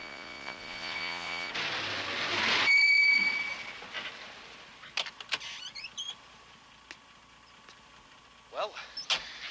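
A vintage car drives up and stops: its engine and road noise swell for about three seconds, then a brief high squeal as it pulls up. A few sharp clicks follow.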